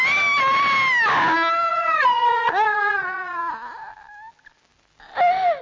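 A woman screaming: one long, high scream that steps down in pitch over about four seconds, then dies away.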